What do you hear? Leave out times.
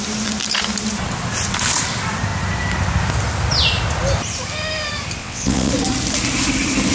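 Birds chirping and calling over outdoor background sound.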